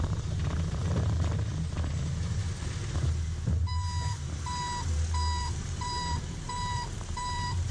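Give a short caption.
Rear-loader garbage truck's diesel engine idling with a steady low rumble.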